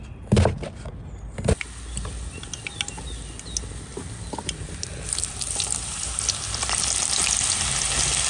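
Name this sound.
frying pan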